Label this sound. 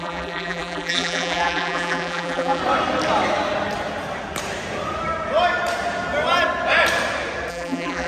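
badminton racket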